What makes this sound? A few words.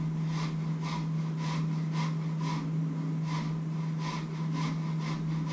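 kitchen utensil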